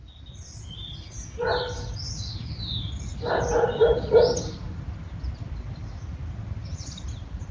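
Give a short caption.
Small birds chirping and twittering over and over above a low steady rumble.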